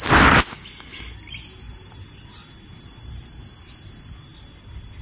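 Steady high-pitched insect chorus, like crickets, with a thin unbroken high trill running under it. A short loud rustle or bump cuts in about half a second in.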